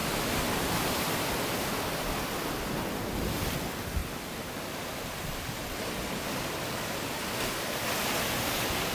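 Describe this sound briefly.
Sea surf breaking and washing over a rocky shore.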